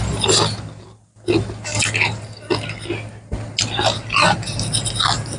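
A person chewing a mouthful of food close to the microphone, with irregular short, sharp bites and a pause about a second in.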